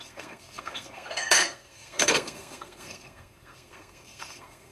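Steel blacksmithing tools clanking against each other and the vise: two loud, sharp metallic knocks about one and a half seconds in and again just under a second later, each ringing briefly, with lighter clinks around them.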